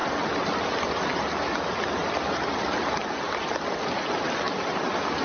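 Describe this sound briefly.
Steady heavy rain falling on a wet surface, an even hiss of many drops.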